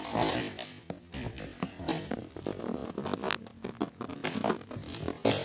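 Cardboard box being handled and opened: uneven scraping and rustling with scattered sharp knocks and clicks.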